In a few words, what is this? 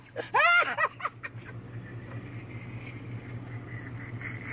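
voice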